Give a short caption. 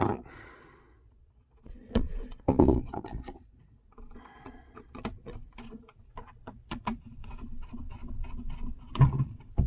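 Hand tools and wire being handled at an inline extractor fan's plastic terminal box: scattered clicks and taps as pliers and a screwdriver work the wire ends, with a few louder rustling handling noises.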